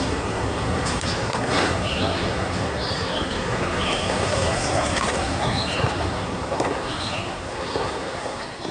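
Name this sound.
stream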